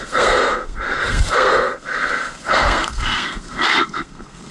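A man breathing hard and audibly through his mouth, out of breath, with a breath coming about every second.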